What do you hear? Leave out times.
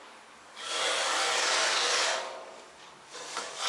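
Breathing close to the microphone.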